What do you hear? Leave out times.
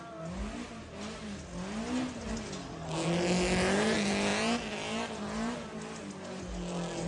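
A car's engine revving up and down as the car drifts.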